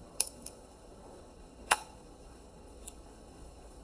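Eggshell against hard plastic: eggs pricked on the pin of a plastic measuring cup and set into an egg cooker's tray. Two sharp clicks about a second and a half apart, with a few faint ticks between.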